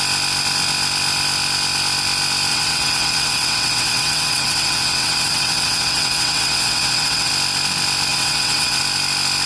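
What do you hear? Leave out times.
Workzone Titanium 20V cordless air compressor running steadily as it inflates a car tyre: a continuous motor-and-pump drone with a strong high whine.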